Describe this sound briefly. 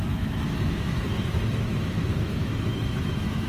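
Helicopter engine and rotor noise heard from inside the cabin: a steady low rumble with a few faint steady tones above it.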